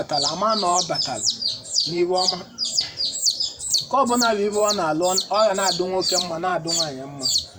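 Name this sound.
bird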